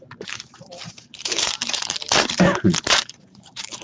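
A foil hockey card pack being torn open and crinkled in the hands. The crinkling starts about one and a half seconds in and is loudest around the middle, with more crinkling near the end.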